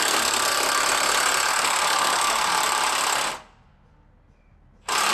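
Impact wrench hammering in loud bursts, a long run of about three and a half seconds that cuts off abruptly, then a second burst starting about four and a half seconds in.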